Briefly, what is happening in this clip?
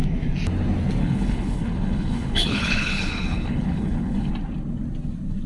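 Car driving, heard from inside the cabin: a steady low rumble of engine and tyre noise.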